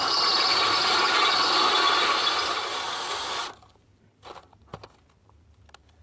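A power tool running steadily for about four seconds, then stopping abruptly, followed by a few light knocks.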